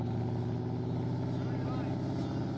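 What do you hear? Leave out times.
Hot-rodded 360 cubic-inch V8 in a 1971 Plymouth Valiant, with ported heads, headers and a roller cam, idling unevenly.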